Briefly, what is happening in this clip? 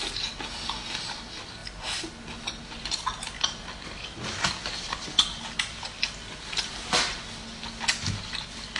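Cooked whole prawns peeled by hand, the shells crackling and snapping in many quick, irregular clicks, with biting and chewing on the prawn meat.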